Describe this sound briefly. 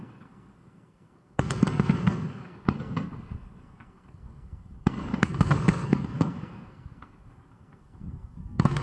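Fireworks display.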